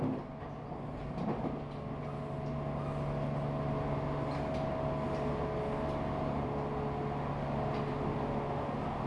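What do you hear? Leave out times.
183/189 series electric multiple unit running at speed, its traction motors whining high-pitched at a steady pitch over the rumble of the car, with the clickety-clack of wheels over rail joints, heard from the vestibule.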